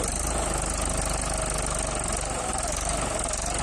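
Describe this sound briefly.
Mahindra 575 DI tractor's diesel engine running under load while it pulls a loaded trolley through soft sand.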